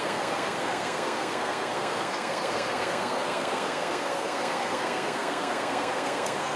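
Shallow river water rushing over stones and riffles: a steady, even flow noise.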